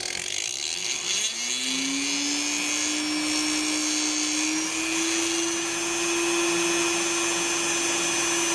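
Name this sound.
rotary tool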